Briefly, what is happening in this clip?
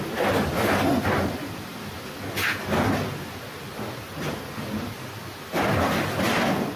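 Masking tape being peeled off a painted wall, strip after strip.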